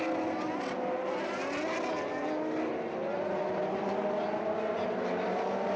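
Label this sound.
race car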